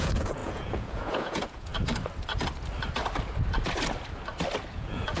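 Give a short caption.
Snow crunching underfoot in a string of irregular sharp crunches.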